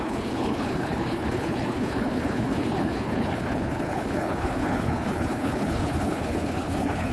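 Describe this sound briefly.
Tractor-driven multi-crop basket thresher running steadily while threshing: the Farmtrac 45 tractor engine turning the thresher through the PTO under load, with the drum and fans whirring together.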